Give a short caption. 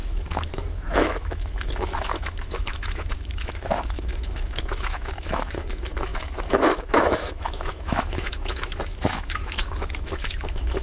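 Close-up eating sounds of wide flat mianpi noodles in sesame sauce.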